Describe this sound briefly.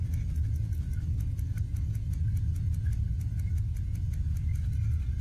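Underwater noise picked up by a submerged camera: a steady low rumble with a quick, regular ticking over it.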